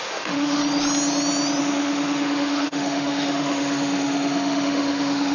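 Small electric pump of an environmental-DNA water-filtering rig, switched on with a click about half a second in and then running with a steady hum as it draws creek water through the tubing and filter.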